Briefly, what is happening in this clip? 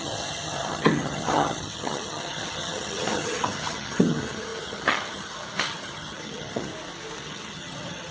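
Steady hiss from an aluminium pressure cooker heating on a lit gas burner, with several sharp knocks scattered through it.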